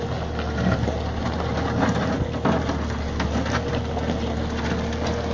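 Heavy diesel excavator engine running steadily, with a constant hum and a faint steady whine, broken by two sharp knocks about one second and nearly three seconds in.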